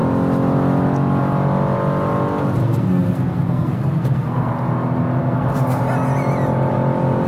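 2023 BMW M2's twin-turbo straight-six pulling hard at high speed, heard inside the cabin: a loud, steady engine note with a brief break about three seconds in, then steady again.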